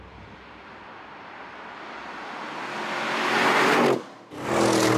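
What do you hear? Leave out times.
Audi RS 6 Avant C8's twin-turbo V8 approaching at speed.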